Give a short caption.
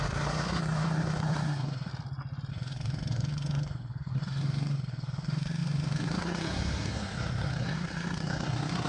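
Small 125cc ATV engine running and being ridden, its pitch rising and falling as the throttle is worked.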